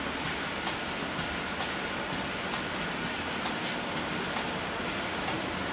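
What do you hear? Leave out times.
Steady rushing hiss from a pipe pressure-testing rig, with faint scattered ticks.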